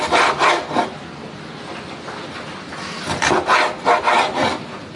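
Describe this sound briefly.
Knife slicing a red bell pepper into strips on a wooden cutting board, with rapid cuts knocking on the board.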